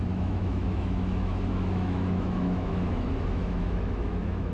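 Locomotive-hauled passenger train pulling into the station alongside the platform: a steady rumble of wheels on the rails with a low hum underneath.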